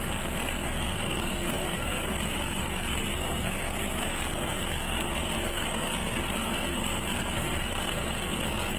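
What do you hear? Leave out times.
Cabin noise aboard a moving NovaBUS RTS city bus: the engine and road noise run steady and loud.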